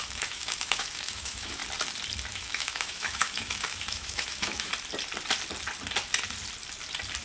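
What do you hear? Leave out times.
Pieces of food frying in hot oil in a pan: a steady sizzle full of small crackles and pops, with a few sharper clicks mixed in.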